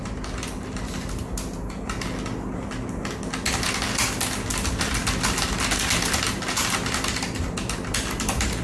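Fast typing at full strength on a Keychron K1 v4 low-profile mechanical keyboard with Gateron red linear switches: a steady stream of fairly quiet key clicks, growing louder and denser about three and a half seconds in.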